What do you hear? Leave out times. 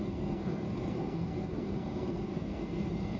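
Cabin noise inside a Boeing 737-800 taxiing after landing: a steady, loud hum from its CFM56 engines at low thrust, mixed with rumble from the wheels on the runway.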